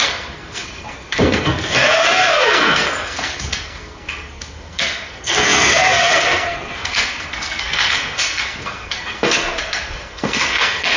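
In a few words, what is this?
drill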